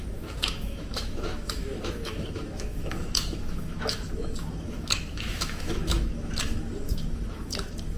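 A person chewing chicken biryani eaten by hand, with many irregular short mouth clicks and smacks.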